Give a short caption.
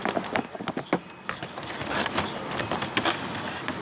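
A sheet of paper rustling and crackling as it is handled and folded.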